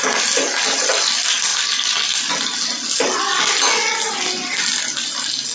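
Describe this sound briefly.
Sliced onions and cumin sizzling in hot oil in a frying pan, with a slotted spatula stirring them against the pan.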